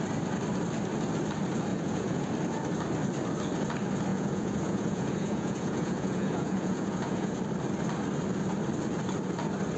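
Newspaper printing press and its folder delivery running at speed, putting out folded papers. A loud, steady mechanical running noise with a constant low hum.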